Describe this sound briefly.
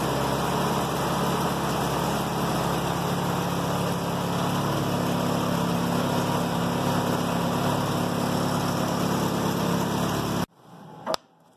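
Pickup truck engine idling steadily through a home-made exhaust of flexible steel tubing routed up to a muffler mounted on the cab roof.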